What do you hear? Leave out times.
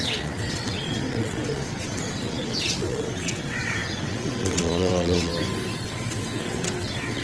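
Domestic pigeons cooing inside their wire-mesh coop boxes, a low wavering call repeated over and over, with scattered high chirps.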